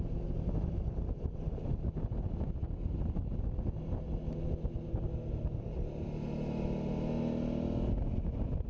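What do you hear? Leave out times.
Suzuki V-Strom motorcycle engine running on the move, heard from a helmet-mounted camera with wind rushing over the microphone; the engine note steps between steady pitches.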